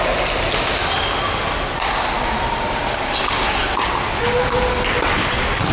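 Tennis ball on an outdoor hard court heard from the far end: a few sharp pops spread out as the ball is bounced, struck on the serve and bounces, the loudest about four and a half seconds in, with birds chirping briefly in the background.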